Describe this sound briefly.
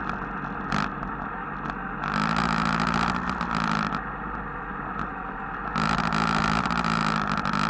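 Motorcycle and scooter engines running close by.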